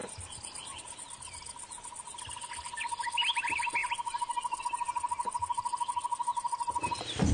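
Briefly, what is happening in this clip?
Bush ambience: a steady high insect chirring.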